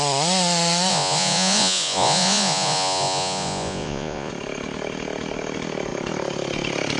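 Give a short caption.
Chainsaw revving up and down again and again, its pitch rising and falling.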